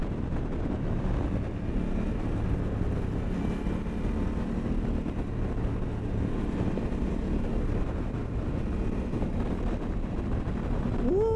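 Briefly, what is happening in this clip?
Ducati motorcycle engine running steadily at road speed in third gear, with wind rushing over the bike-mounted microphone.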